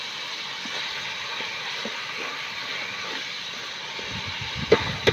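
Chicken pieces sizzling in a metal pot, a steady hiss. From about four and a half seconds in, a metal ladle stirring the pieces, knocking and scraping against the pot.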